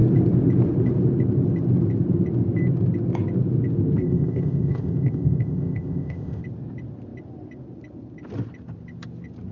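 Inside a car cabin: road and engine noise fading as the vehicle slows to a stop, with the turn-signal indicator ticking steadily, about three ticks a second. A single knock comes near the end.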